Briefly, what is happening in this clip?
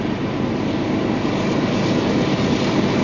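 Freight train rolling past: a steady rumble of wheels on the rails with the clickety-clack of cars passing over rail joints.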